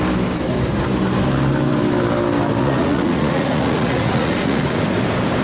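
Bajaj Pulsar 220 motorcycle's single-cylinder engine running at low road speed, its note shifting in pitch, with road and wind noise over the microphone.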